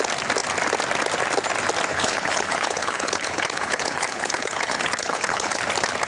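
Audience applauding: many hands clapping at once, steady and unbroken.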